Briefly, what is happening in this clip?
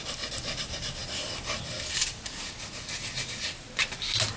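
A bone folder rubbed back and forth over vellum and cardstock, many quick faint scraping strokes as the paper is pressed and smoothed down.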